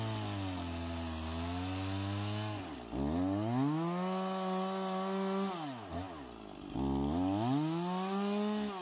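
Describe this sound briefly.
Woodland Mills HM130Max bandsaw mill's gas engine running steadily while its band blade cuts through a spruce log.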